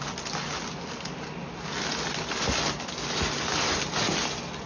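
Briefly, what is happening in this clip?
Tissue paper and a plastic bag rustling and crinkling as they are handled and unwrapped, with a few sharp knocks from handling the box. A low steady hum runs underneath.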